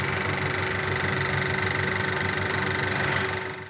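Bauer 35 mm cinema film projector running: the steady, fast, even clatter of its intermittent mechanism and sprockets over a motor hum. The sound fades out at the end.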